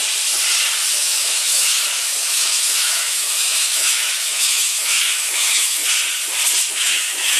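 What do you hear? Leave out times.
Small steam tank locomotive pulling away with its train: steady loud steam hiss from the open cylinder drain cocks.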